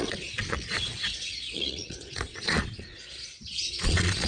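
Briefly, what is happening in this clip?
Small birds chirping steadily, over irregular scraping, picking and knocking of a metal hand tool digging at rotten wood and a rock lodged in a bonsai trunk's hollow.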